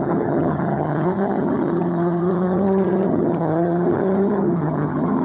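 Demolition derby car engines running hard. One engine revs up about a second in, holds high for about three seconds, then drops back.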